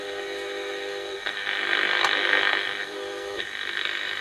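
A very simple one-coil direct-receiving radio giving out a steady buzzing tone with several pitches: an interference signal, not a radio station, which the builder suspects comes from a nearby solar panel regulator. About a second in it swells louder and hissier for about a second and a half, with a click in the middle, then settles back to the steady buzz.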